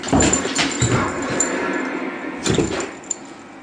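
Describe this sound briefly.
Great Dane whining and giving short yips to get attention, with a few sharp knocks among them.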